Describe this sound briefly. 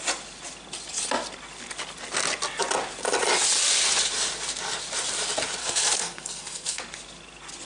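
Large sheets of card stock being lifted, flipped and slid over one another, making a papery rustle with scattered light taps.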